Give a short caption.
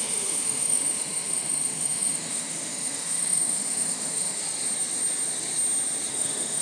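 F/A-18 Hornet fighter jet engines running on the ground.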